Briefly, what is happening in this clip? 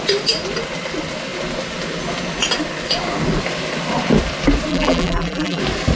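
A pan on the stove frying with a steady sizzle.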